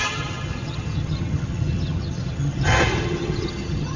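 A vehicle horn tooting briefly twice, once right at the start and again about three seconds in, over a steady low background rumble.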